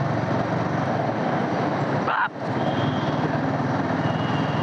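Wind rushing over a motorcycle rider's microphone with the bike's engine running underneath at low city speed. The sound dips briefly about halfway through, with a short sliding tone.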